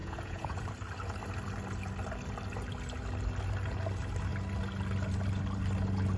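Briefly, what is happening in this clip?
Small, shallow stream trickling steadily, with a steady low hum underneath.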